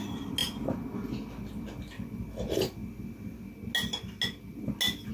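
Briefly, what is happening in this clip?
Dishes and cutlery clinking.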